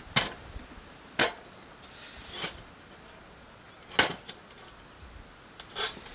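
Heavy steel shell of a scroll air-conditioner compressor being handled and turned upside down on a metal workbench: a dull thump at the start, then about five short, sharp metal knocks spaced a second or so apart.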